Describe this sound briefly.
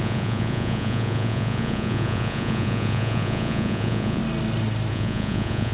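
Scag V-Ride II stand-on zero-turn mower engine running.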